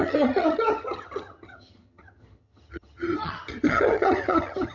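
Laughter in two spells, with about a second and a half of near silence between them.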